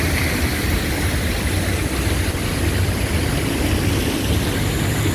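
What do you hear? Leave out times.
Steady outdoor rushing noise with an uneven low rumble underneath, like wind and water ambience by a pond. No single event stands out.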